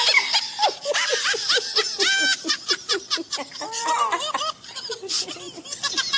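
Laughter in quick, repeated bursts, several a second, thinning out after about four seconds.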